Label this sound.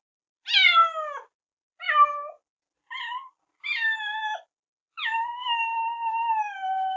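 cat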